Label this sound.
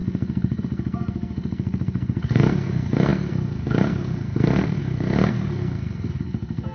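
motorcycle engine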